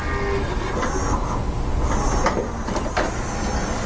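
Pioneer CLD-3390 LaserDisc player's motorized disc tray sliding out to open, a steady motor rumble with a few light mechanical clicks.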